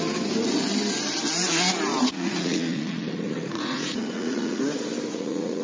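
Dirt bike engine revving, its pitch rising and falling again and again as the throttle is opened and closed.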